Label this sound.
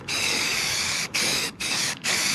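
spray paint can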